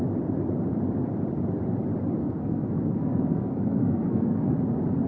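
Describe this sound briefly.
Steady low rumble of engine and airflow noise heard inside the cabin of a Boeing 767-400ER airliner.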